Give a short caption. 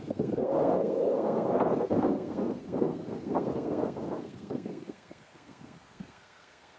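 Wind gusting across the camera microphone.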